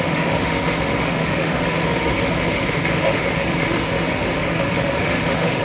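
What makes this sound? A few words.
insect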